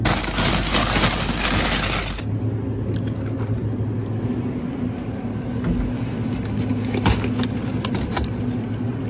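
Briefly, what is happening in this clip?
Supermarket ambience: the steady hum of refrigerated display cases and freezers.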